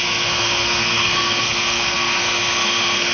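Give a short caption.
Supplied-air pressure respirator hissing a steady stream of air into its half-mask, with a steady hum from the air supply.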